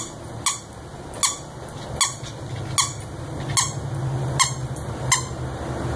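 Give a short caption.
Squeaker in a plush orange bone toy, squeaked by a whippet biting down on it.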